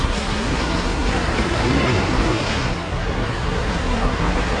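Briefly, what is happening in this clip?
Turbulent whitewater rushing out below a dam spillway: a steady, unbroken rush of churning water.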